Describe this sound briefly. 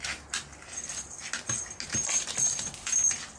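Feather wand cat toy being flicked and tapped over a cardboard scratcher: scattered light taps and rustles.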